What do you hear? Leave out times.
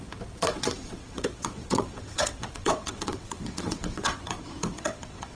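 Irregular light clicks and taps of a plastic looming hook against the pegs of a plastic Rainbow Loom as rubber bands are lifted and looped over.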